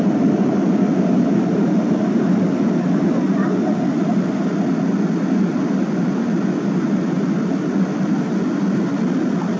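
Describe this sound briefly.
Fast river water pouring steadily over a concrete step, a constant even rush of white water.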